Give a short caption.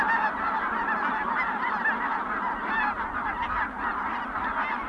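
Large flock of geese, Ross's geese among them, calling all at once in a dense, continuous chorus of overlapping honks and cackles.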